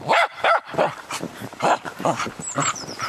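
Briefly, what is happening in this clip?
Cairn Terrier barking.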